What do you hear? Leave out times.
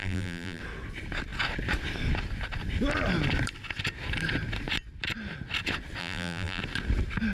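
Skis scraping and carving on firm snow through a series of steep turns, in uneven surges, with the skier's heavy breathing and grunts between them.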